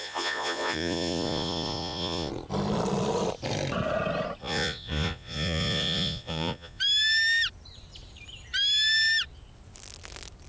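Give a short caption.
A series of short, different animal sound clips cut one after another.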